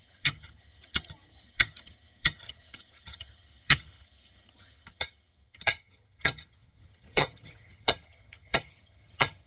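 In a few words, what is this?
pickaxe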